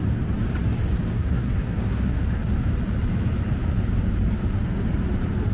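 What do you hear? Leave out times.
City street traffic on rain-wet pavement: a steady rumble of cars with tyre hiss.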